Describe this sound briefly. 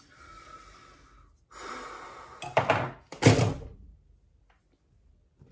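Rustling and handling of objects on a table.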